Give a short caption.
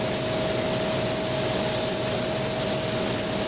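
GTI gravity-feed paint spray gun with a 1.5 tip hissing as paint is sprayed, its high hiss cutting out several times as the trigger is released and pulled again. Underneath runs the steady hum and tone of a loud paint-booth exhaust fan.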